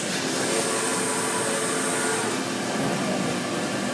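CNC vertical mill running under flood coolant: the spindle turns an end mill cutting into a block clamped in the vise, with a steady hiss of coolant spray and a few steady machine tones. A high whine sounds in the first couple of seconds and then fades.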